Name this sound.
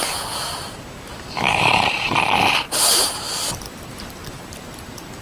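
dog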